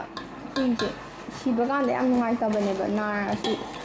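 A woman talking in short phrases, with a few sharp clicks and taps in the pauses.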